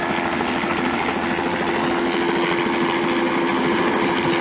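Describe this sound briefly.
Bell 206L-4 LongRanger IV helicopter hovering close by, its rotor and turbine engine running loud and steady.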